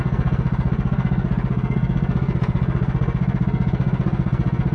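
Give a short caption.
Woodland Mills HM130 bandsaw mill's gasoline engine running steadily.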